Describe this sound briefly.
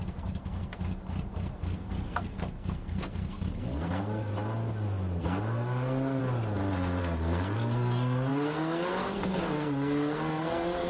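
Fiat Cinquecento rally car's engine, heard from inside the cabin, held at steady, pulsing revs at the stage start.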